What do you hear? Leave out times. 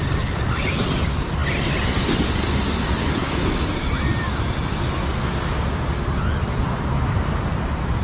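Upgraded 3S Arrma Granite RC truck driving over beach sand, heard from a camera mounted on it.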